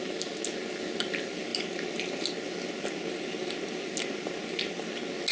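A toddler eating pizza with her mouth open: scattered wet smacks and clicks of chewing and lips, with a sharper click near the end, over a faint steady room hum.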